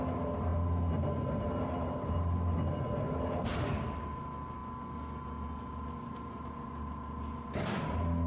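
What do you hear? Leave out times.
Cincinnati Series 5 mechanical press brake running with a steady whine and a low pulsing drone.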